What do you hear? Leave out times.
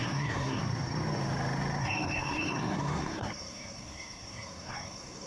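Outdoor ambience: a steady high insect drone with faint scattered chirps over a low rumble.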